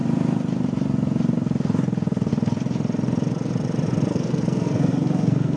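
Motor scooter engine running steadily at road speed, heard from the rider's seat, a fast even low pulsing with wind and road noise.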